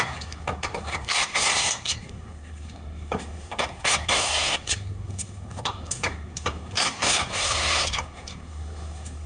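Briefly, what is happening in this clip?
Cordless drill-driver spinning out the clutch pressure plate bolts from a dual mass flywheel in about half a dozen short bursts, over a steady low hum.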